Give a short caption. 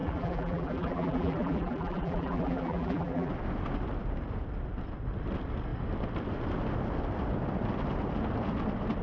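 On-ride sound of the Wildfire wooden roller coaster: the train running along its wooden track, with wind rushing over the onboard microphone, a steady, dense rush throughout.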